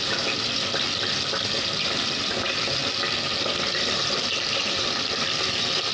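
Onions frying in oil in a stainless steel pot, a steady sizzle with a few faint ticks.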